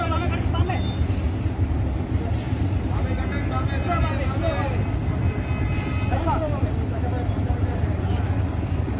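Diesel engine of a Hyundai Universe coach bus running with a steady low rumble as the bus creeps slowly forward, with voices calling out over it now and then.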